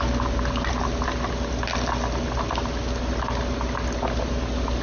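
Fresh, fizzy ginger ale over ice being sipped through a straw: faint, scattered crackling of the carbonation with small clicks.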